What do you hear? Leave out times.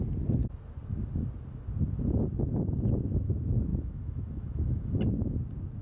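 Birds calling: a string of short, falling chirps.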